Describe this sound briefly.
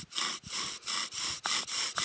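Bow drill at work.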